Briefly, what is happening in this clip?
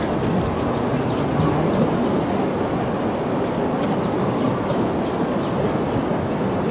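Outdoor ambience.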